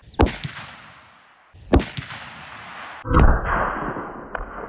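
Three rifle shots from a .45-70 Government Marlin 1895 Trapper lever-action, roughly a second and a half apart. The first two are sharp cracks with short tails. The third, about three seconds in, is a heavier boom with a long rolling echo.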